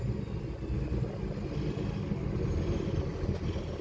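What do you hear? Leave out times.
A 2009 Nova Bus city bus in motion, heard from inside the passenger cabin: a steady low rumble of engine and road noise. The engine's pitch and loudness rise and fall as the bus speeds up and slows.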